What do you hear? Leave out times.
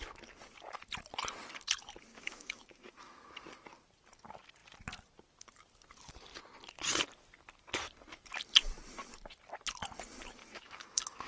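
A bear chewing and crunching food.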